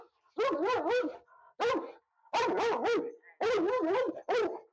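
Fila Brasileiro barking loudly and repeatedly in quick volleys behind its kennel gate. This is aggressive barking at a stranger who has come close.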